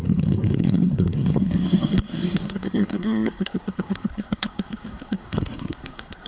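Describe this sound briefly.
Underwater breathing of a diver.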